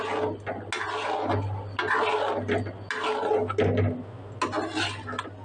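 Metal spatula stirring thick, creamy chicken curry in a metal karahi, scraping and knocking against the pan in irregular strokes about once a second.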